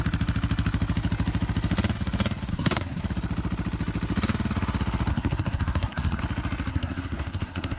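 2006 KTM 450 EXC's single-cylinder four-stroke engine idling with a fast, even thump, revved briefly about two and a half seconds in and again about four and a half seconds in. It is being run just after a valve adjustment to check that the valves are good.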